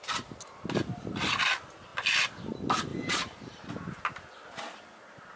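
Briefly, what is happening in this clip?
Plastering trowel scraping across a wall as it spreads wet stucco, in a string of short, irregular strokes.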